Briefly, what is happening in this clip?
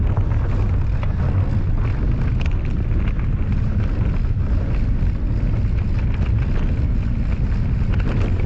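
Steady, loud wind rumble on the microphone of a camera carried on a moving mountain bike, with scattered clicks and rattles from the bike or trail.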